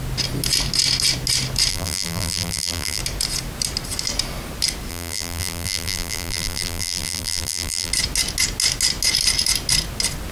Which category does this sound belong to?
Soundscapes > Indoors